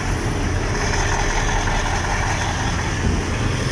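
Steady low rumble of road traffic, with a car engine running close by.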